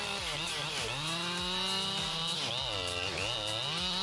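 Husqvarna 592 XP two-stroke chainsaw running at high revs in a cut, its engine pitch sagging under load several times and picking back up, with the deepest bog about two and a half seconds in.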